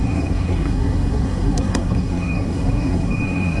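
Diesel engine of a Caterpillar 259D compact track loader running steadily, heard from inside the cab, with a couple of faint clicks about two seconds in.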